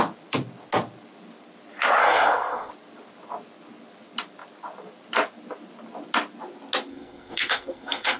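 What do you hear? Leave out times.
Small magnetic balls snapping together in sharp clicks, singly and in quick runs, as strips and sheets of balls are pressed into place.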